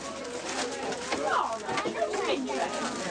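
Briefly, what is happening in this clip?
Indistinct chatter of children's voices.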